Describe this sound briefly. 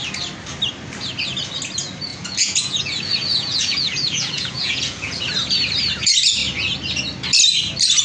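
Many small birds chirping at once: a dense, continuous twitter of short, high chirps that often slide downward.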